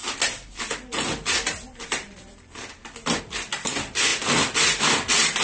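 Pull-cord vegetable chopper chopping onion halves: the cord is pulled over and over, a few strokes a second, the strokes louder from about four seconds in.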